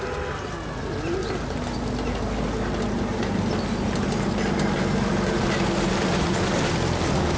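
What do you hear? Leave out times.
Cattle mooing, several moos with one long drawn-out call.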